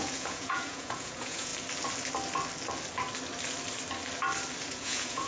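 Prawn heads and shells sizzling on high heat in a stainless steel wok, stirred and scraped with a wooden spatula. The steady sizzle carries many short knocks of the spatula against the wok, each ringing briefly, a few a second.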